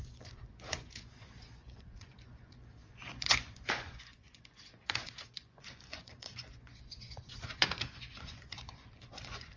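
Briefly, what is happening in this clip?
Scattered light clicks and crackles of plastic and thin wire being handled as a laptop's speaker cable is pulled free of its routing clips and the speaker unit is lifted out.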